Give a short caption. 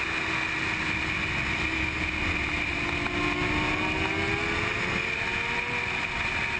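Sport motorcycle engine heard from on board at track speed, its pitch rising and falling with the throttle through the corners, under a heavy rush of wind noise.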